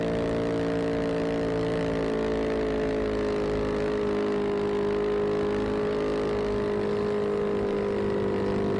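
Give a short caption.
Small garden pulling tractor's engine, heard through its straight upright exhaust stack. It idles.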